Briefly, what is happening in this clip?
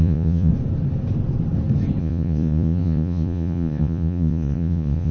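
Pesa Foxtrot tram running at speed, heard from inside the passenger cabin.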